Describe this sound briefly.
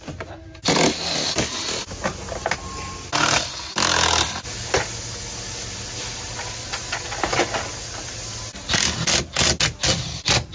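Plastic interior door trim of a Ford F-350 being pried and pulled off: scraping and rustling handling noise.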